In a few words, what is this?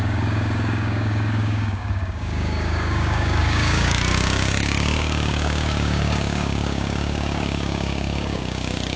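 ATV engine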